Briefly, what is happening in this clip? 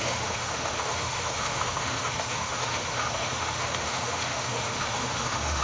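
Steady trickling water.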